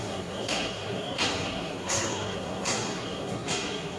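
Sharp metallic knocks at an even pace, about one every three-quarters of a second, each ringing briefly, over a steady high whine and background hiss.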